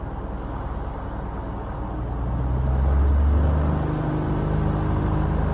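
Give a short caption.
Van's RV-10's six-cylinder Lycoming piston engine and propeller running at taxi power, heard from inside the cabin.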